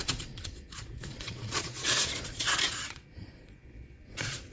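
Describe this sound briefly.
A small metal part of an N scale model car sanded by hand, rubbed back and forth on a sheet of sandpaper.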